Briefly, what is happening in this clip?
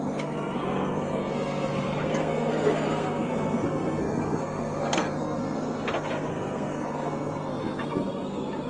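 JCB 4DX backhoe loader's diesel engine running steadily under load as the backhoe digs and swings.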